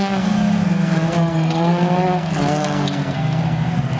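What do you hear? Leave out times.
Folkrace cars racing, several engines at once, their notes rising and falling as the cars accelerate and lift through a corner.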